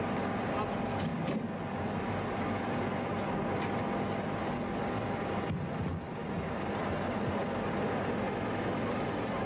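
Steady, loud machine noise, like a running engine, with a thin steady whine throughout; it dips briefly about six seconds in.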